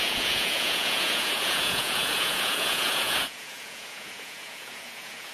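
Muddy floodwater rushing fast close to the microphone, a loud steady rush of water. About three seconds in it cuts off abruptly to a much quieter steady hiss.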